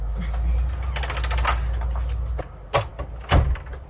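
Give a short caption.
A room door and someone coming in.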